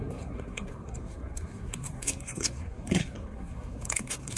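A macaque biting and chewing a firm fruit: irregular crisp crunches over a low steady background, mostly in the second half, with one louder crunch a little past halfway.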